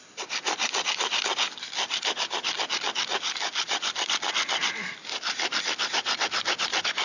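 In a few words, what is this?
knife on wood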